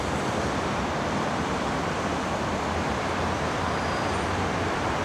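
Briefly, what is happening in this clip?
Steady city traffic noise mixed with the running of MTR M-Train electric multiple units on the elevated Kwun Tong Line tracks. It is an even wash with no distinct passes, horns or squeals standing out.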